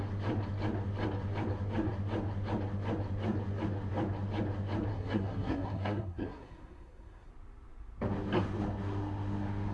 Sound effects > Objects / House appliances
Some clean up using iZotope RX11 and rendered in Reaper.